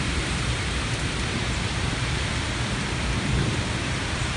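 Steady noise of storm wind and rain, with wind rushing through the trees and buffeting the microphone in a low rumble.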